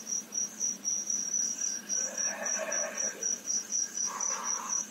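Crickets chirping in a steady, rapid high-pitched pulse, about four pulses a second. A faint distant sound rises briefly under them in the middle and again about four seconds in.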